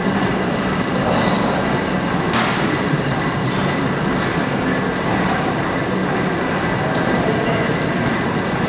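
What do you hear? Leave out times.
Busy gym ambience: a loud, steady rumbling noise, with indistinct voices in the mix.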